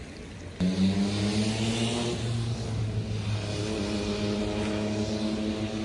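An engine running with a steady low-pitched hum that starts abruptly about half a second in and holds a nearly even pitch.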